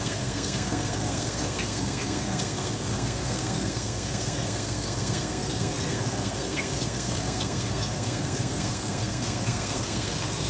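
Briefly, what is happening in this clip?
Kitchen tap running steadily, its stream splashing over pufferfish pieces being rinsed in gloved hands.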